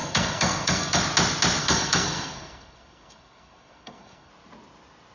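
Claw hammer driving nails through an electrical box's mounting tabs into a wooden shim block: about ten quick, loud strikes at roughly four a second that stop about two and a half seconds in, followed by one faint knock.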